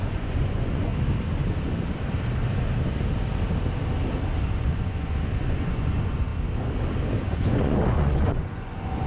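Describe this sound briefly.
Boat underway at planing speed: wind rushing over the microphone over the steady drone of a carburetted 1989 350 MerCruiser V8 and the hull running on the water.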